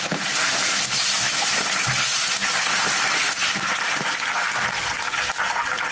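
Boneless chicken pieces in an egg and cornflour coating frying in hot oil: a steady sizzle with scattered crackles.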